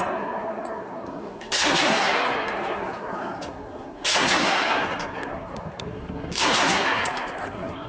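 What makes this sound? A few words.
rifle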